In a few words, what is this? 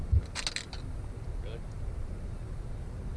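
wind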